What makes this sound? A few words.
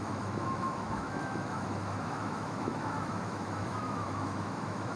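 traffic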